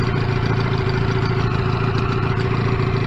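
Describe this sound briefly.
Outboard motor running steadily at low trolling speed, pushing an inflatable boat along, with a constant low hum and a steady higher whine.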